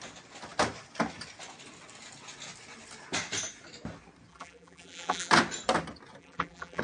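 Plastic panels and guides of a Canon imageCLASS MF244DW laser printer clicking and knocking irregularly as they are handled and pried during disassembly. The knocks come in clusters, the loudest about five and a half seconds in.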